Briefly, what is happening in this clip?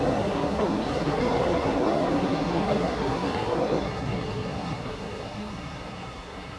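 High Capacity Metro Train (HCMT) electric train running past close by, with a rising whine over the rumble of wheels on rail.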